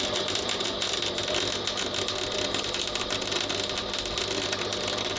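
MIG welder's arc crackling and sizzling steadily as a bead is run on a steel bar of a grate, cutting off abruptly at the end as the trigger is released.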